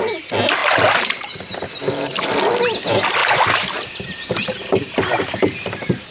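Oars being rowed in a small rowboat: repeated knocks of the oars working in their oarlocks, with the swish and splash of the blades in the water, stroke after stroke.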